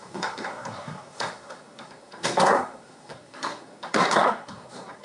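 Irregular knocks, scrapes and rustles of hands working a pendant light's electrical wire against wooden cabinetry. The loudest knocks come close to four seconds in and just before the end.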